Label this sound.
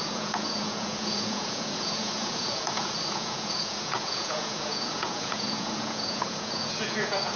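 cricket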